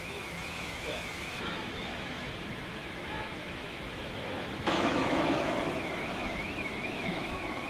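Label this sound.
waterfall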